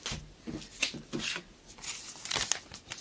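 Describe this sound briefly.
Thin plastic and foil trading-card packaging handled by hand: a string of short, quiet, irregular crinkles and rustles.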